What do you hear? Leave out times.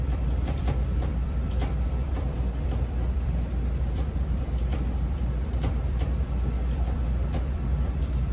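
Inside a CTA 5000-series rapid-transit railcar running steadily at speed: a loud, even low rumble of the train on the rails, with a few faint clicks now and then.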